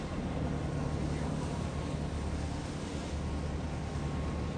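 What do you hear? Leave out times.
A passing capesize bulk carrier's engines give a low steady rumble, with wind buffeting the microphone over it.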